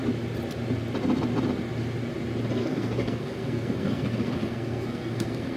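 Steady low mechanical hum that pulses slowly, a little under once a second, with a few faint clicks from wooden craft sticks and a glue tube being handled on a table.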